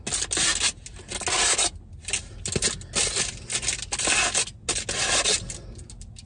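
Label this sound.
aluminium foil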